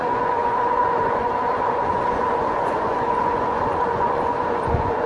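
2018 RadRover electric fat-tire bike under way: a steady whine from its hub motor and tyres over rolling road and wind noise, with a few low thumps about four and a half seconds in.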